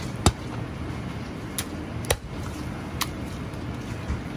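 Chinese cleaver cutting raw chicken thigh and knocking on a plastic cutting board: four sharp, irregularly spaced strikes over a steady background hum.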